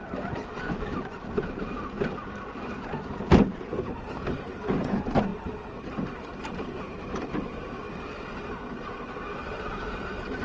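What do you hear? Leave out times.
Element Enduro Trail Runner scale RC crawler driving, heard from a camera mounted on the truck: a steady whine from its electric motor and gearbox, broken by sharp knocks as it climbs over the trail.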